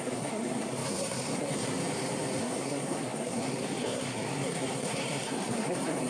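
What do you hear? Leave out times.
Atlas 10-inch metal lathe running steadily, its tool bit taking a cut along the nose taper of a 3C collet blank.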